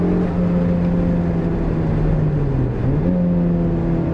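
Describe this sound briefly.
Turbocharged Toyota MR-S's 1.8-litre four-cylinder engine heard from inside the cabin under hard track driving, over wind and tyre noise. The engine note holds, climbs and sags with throttle and speed.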